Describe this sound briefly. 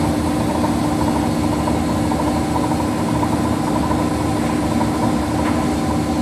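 Tacchi HD 1000 heavy-duty CNC lathe running: a loud, steady machine hum with a strong constant low drone and fainter higher tones, unchanging throughout.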